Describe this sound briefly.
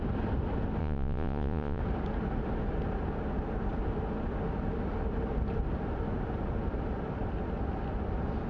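Steady road noise inside a moving car, the engine and tyres running continuously at cruising speed.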